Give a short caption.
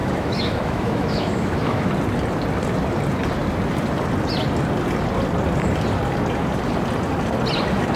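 Steady rush of running water.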